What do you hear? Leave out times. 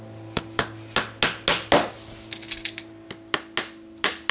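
Shoemaker's hammer tapping, about a dozen sharp taps in two quick runs with a last one a little later, over a faint steady hum.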